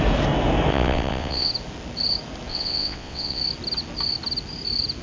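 Cricket chirping: short chirps, each a quick run of a few pulses, repeating about twice a second, starting about one and a half seconds in.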